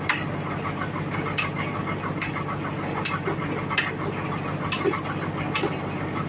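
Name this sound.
hammer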